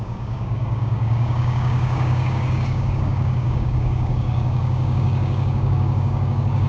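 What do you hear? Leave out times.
V8 engine of a 1964 Pontiac GTO convertible running under way, heard from the open cabin.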